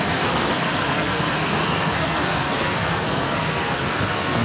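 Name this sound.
rain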